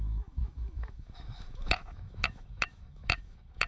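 A pug snuffling close to a back-mounted camera, then about five sharp clicks roughly half a second apart as she moves.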